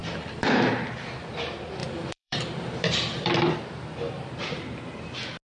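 Rubber balloon snipped with scissors and bursting with a single sharp pop about half a second in, followed by softer rubbing and handling of the burst rubber as it is peeled off its filling, with a louder stretch of handling noise around three and a half seconds in.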